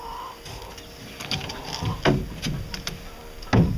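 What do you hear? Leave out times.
Irregular knocks and bumps, about a dozen, as a fiberglass boat arm is handled and pressed against the hull to test its fit. A bird calls faintly in the background.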